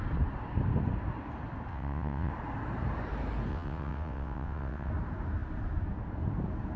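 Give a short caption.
A tram running on its rails, with wind buffeting the microphone.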